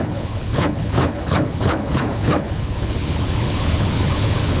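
Ka-52 attack helicopter in flight heard from inside the cockpit: a steady drone of turboshaft engines and coaxial rotors under a loud hiss. A run of sharp knocks, about three a second, comes in the first two and a half seconds.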